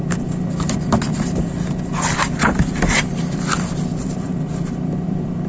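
Paper rustling as a glossy CD booklet page is turned: a short cluster of crinkles and flicks about one and a half seconds in, lasting under two seconds, over a faint steady hum.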